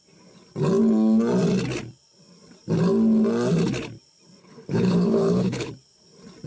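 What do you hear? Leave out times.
A male African lion roaring in a full bout.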